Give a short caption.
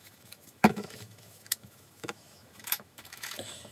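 Stiff card stock handled, rubbed and slid on a cutting mat, with a scattering of sharp knocks and taps as the card and glue bottles are set down.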